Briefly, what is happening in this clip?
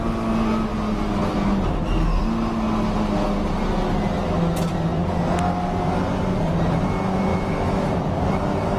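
Classic Mini's BMC A-series four-cylinder engine running hard under race load. Its pitch climbs and drops several times as the car accelerates and slows through the corners.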